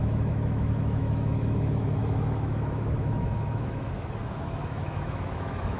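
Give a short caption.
Volvo A35F articulated dump truck's D13 six-cylinder diesel engine idling steadily.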